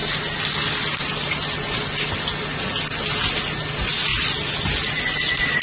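Steady high-pitched insect drone, with a handful of scattered sharp clicks and knocks from someone working at the ground in leaf litter with a hand tool. The loudest click comes near the end, and a faint thin steady whistle joins over the last second.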